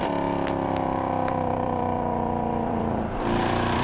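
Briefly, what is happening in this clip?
Mercedes-AMG C63 Black Series' 6.2-litre V8 pulling along on the road at moderate revs, the engine note sagging slowly and picking up again with the throttle.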